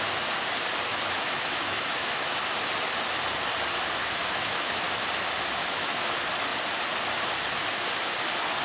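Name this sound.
waterfall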